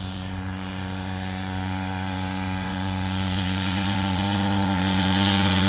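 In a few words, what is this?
dirt bike engine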